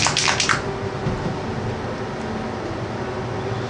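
Citadel flip-top paint pot shaken hard and fast, a quick rattle of strokes that stops under a second in. After it, a steady room hum.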